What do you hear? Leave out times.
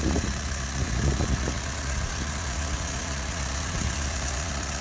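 Diesel engine of a Case backhoe loader running steadily at low revs while it carries a trench shoring box slung from its front bucket.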